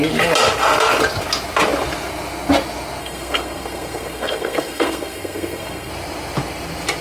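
Kitchen clatter: a series of knocks and clicks from pots and dishes being handled. The loudest two come about half a second and half a second in, followed by scattered lighter taps.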